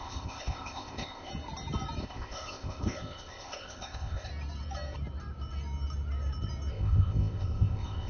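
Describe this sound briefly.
Many cowbells on walking cattle clanking and ringing irregularly, several bell tones overlapping.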